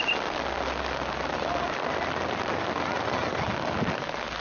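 Light rain pattering steadily: an even hiss dotted with many small drop ticks.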